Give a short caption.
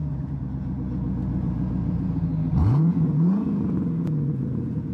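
A C4 Corvette's V8 starts and settles into a steady fast idle.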